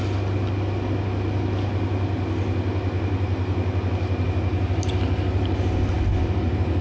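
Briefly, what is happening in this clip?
Steady low machine hum, with a few faint light clicks of wooden pieces being handled.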